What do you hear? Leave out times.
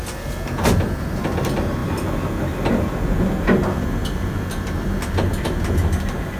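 Traction passenger lift car travelling down between floors: a steady low hum of the ride with a few scattered sharp clicks.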